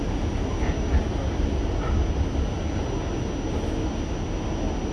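New York City subway car running along the track, a steady rumble heard from inside the car.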